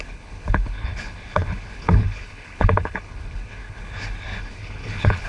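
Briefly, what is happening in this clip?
Rowing eight under way: sharp knocks of oars turning in their gates and blades working the water at the strokes, over a steady wash of water.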